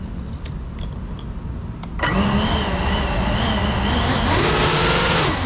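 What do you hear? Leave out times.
Small electric motors of an FPV drone whining, with several steady pitches at once.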